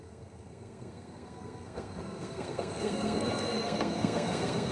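Rhaetian Railway Allegra electric multiple unit approaching and running past along the platform. It grows steadily louder, with a steady high-pitched tone over the rumble of the wheels and scattered clicks from the rails.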